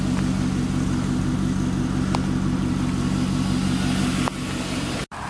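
Pickup truck engine idling steadily. The hum falls away about four seconds in, and the sound cuts out for an instant just after.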